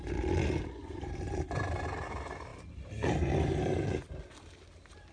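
A large dog growling deeply in three rough bursts of about a second each, the last ending about four seconds in.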